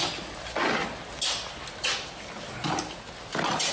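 Footsteps on a concrete floor at a steady walking pace, a step roughly every three-quarters of a second.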